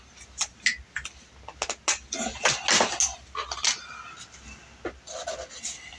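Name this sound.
drawing on paper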